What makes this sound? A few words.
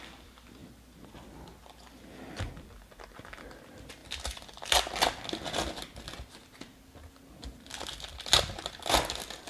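foil wrapper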